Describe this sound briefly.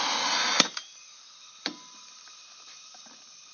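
Handheld gas torch hissing steadily.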